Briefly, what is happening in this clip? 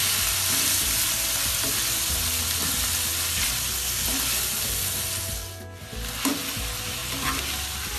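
Sliced bamboo shoots dropped into hot oil with garlic in a wok, sizzling loudly and steadily as they stir-fry. In the later part a few sharp clicks of a utensil against the pan break through the sizzle.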